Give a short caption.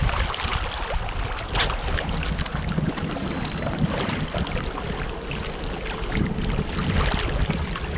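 Wind buffeting the action camera's microphone as a low, uneven rumble, over small waves lapping in shallow lake water.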